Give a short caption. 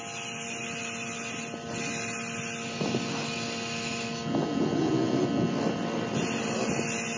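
A motor running steadily with a constant hum, likely the compressor feeding the paint line. Over it, a compressed-air paint spray gun hisses in two bursts as its trigger is pulled.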